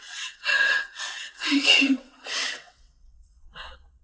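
A woman's short, breathy gasps, about six in quick succession, some with a little voice in them, then quiet about three seconds in.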